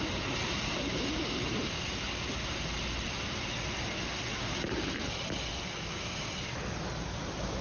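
Steady rushing background noise with no distinct calls, broken by two sharp clicks about five seconds in, half a second apart.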